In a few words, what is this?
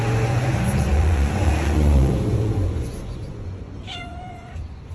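cat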